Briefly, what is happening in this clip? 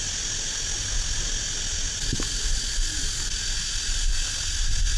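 Steady, high-pitched chorus of forest insects, unchanging throughout, with a low, uneven rumble of wind on the microphone and a few soft handling bumps.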